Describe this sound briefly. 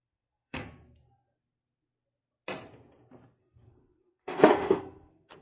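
Stainless-steel kitchen utensils knocking and clinking: two single knocks.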